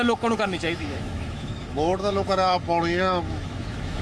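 Men talking, with pauses, over a steady low rumble of a bus engine inside the bus.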